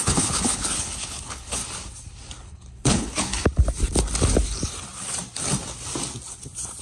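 A cardboard shipping box being opened by hand and its foam wrapping sheet pulled back: rustling and scraping with scattered knocks, and a cluster of louder thumps around the middle.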